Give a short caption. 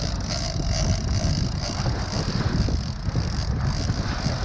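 Steady running noise of a fishing boat at sea, with a low engine rumble and wind buffeting the camera microphone.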